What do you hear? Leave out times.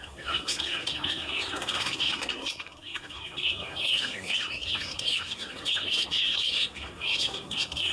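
A flock of budgerigars chirping continuously, many short, high calls overlapping.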